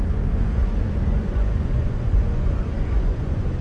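Aprilia Tuono 1100 V4 motorcycle engine idling at a standstill, a steady low rumble.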